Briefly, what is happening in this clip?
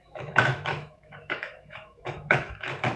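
Plastic toy food and toy utensils being handled on a plastic play kitchen set.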